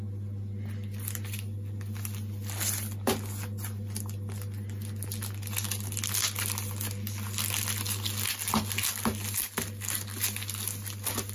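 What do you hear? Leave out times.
Clear plastic wrapping of a sticker starter pack being torn open and crinkled by hand.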